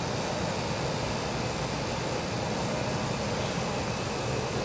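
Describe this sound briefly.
Steady high-pitched drone of night insects over a faint background hiss.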